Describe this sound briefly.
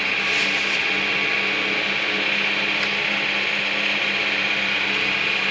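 John Deere tractor engine running steadily under load, driving a hydraulic-drive two-stage loader-mounted snow blower, with a steady low hum and a constant high whine, heard from inside the tractor cab.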